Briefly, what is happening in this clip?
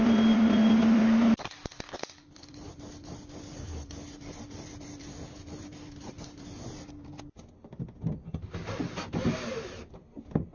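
MIG welding arc laying a bead on steel.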